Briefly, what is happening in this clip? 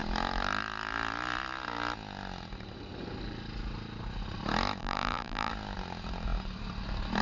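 Honda TRX300EX quad's single-cylinder four-stroke engine revving up and down again and again under racing throttle and gear changes on a bumpy dirt trail, with a few sharp knocks from the machine over bumps.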